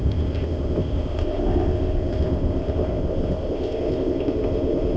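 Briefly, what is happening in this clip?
Sportfishing boat's engine running steadily with a low, even hum.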